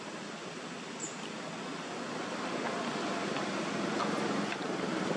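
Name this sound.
ambience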